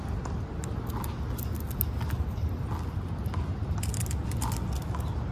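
Squirrel chewing and cracking peanut shells: irregular small crunchy clicks over a steady low rumble.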